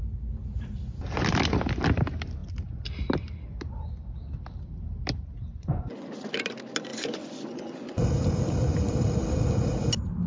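Clinks and rattles of camping gear being handled and rummaged through in a bag, then a steady hiss for about two seconds near the end from a small gas canister stove burning under a kettle.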